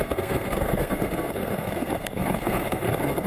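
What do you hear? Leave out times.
Water rushing and splashing past a board-mounted action camera towed behind a motorboat.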